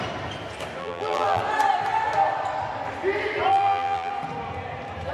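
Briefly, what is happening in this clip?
Futsal ball being kicked and bouncing on a wooden sports-hall court amid shouting voices.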